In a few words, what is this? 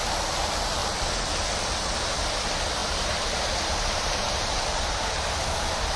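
rain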